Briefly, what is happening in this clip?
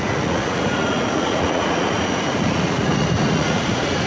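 Class 66 diesel freight locomotive approaching in the distance: a steady low engine rumble with faint whistling tones, under gusts of wind on the microphone.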